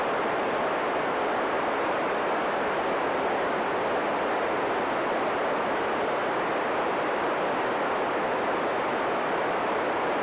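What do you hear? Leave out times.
FM radio receiver putting out loud, steady static hiss with the squelch open: no signal is coming through between the space station's transmissions.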